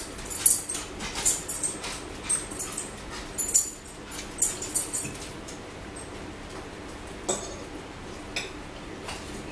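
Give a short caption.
Eating sounds: irregular wet smacks and clicks of chewing, with forks working against plastic plates.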